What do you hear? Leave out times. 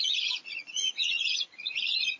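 Fulvous whistling ducks calling: many high, squeaky whistles overlapping in a near-continuous chatter.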